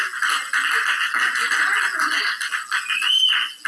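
Church congregation calling out and cheering in a continuous jumble of voices, with one high whoop that rises and falls near the end.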